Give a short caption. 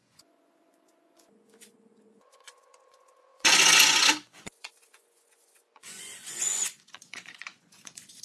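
A run of separate workshop hand-work sounds on a wooden model boat hull.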